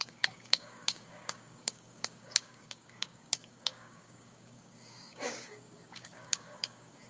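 A toddler's hands slapping in a quick run of about a dozen sharp slaps, roughly three a second, lasting about four seconds. After that come a few short vocal sounds from the child.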